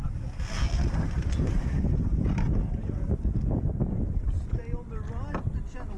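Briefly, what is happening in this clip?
Wind buffeting the microphone in a steady low rumble, with canoe paddles dipping into canal water and brief snatches of voices.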